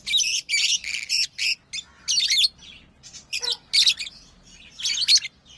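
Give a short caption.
Rosy-faced lovebirds chirping: runs of short, high, shrill chirps.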